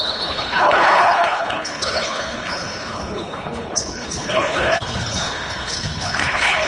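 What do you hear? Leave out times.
Basketball game sounds in a reverberant gym: the ball bouncing on the hardwood floor, sneakers squeaking and players and spectators calling out.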